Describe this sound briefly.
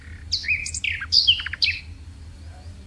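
A songbird singing two phrases of varied sliding notes.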